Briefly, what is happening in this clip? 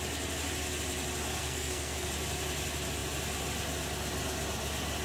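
Belt-driven circular sawmill running steadily, its large blade sawing ash logs into slabs with a constant low hum under a high hiss.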